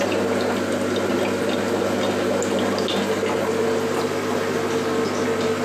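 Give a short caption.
Aquarium filtration running: a steady pump hum under trickling water, with scattered small drips.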